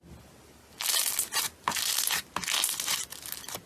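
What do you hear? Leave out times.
Foam-bead slime (floam) being squeezed, stretched and pressed by hand, crackling in repeated bursts as the beads squish against each other.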